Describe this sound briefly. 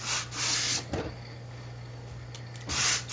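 Steam iron puffing steam in short hissing bursts as it presses suit trousers over a pressing buck.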